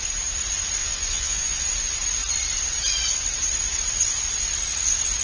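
Steady high-pitched insect trill, with two short bursts of small bird chirps.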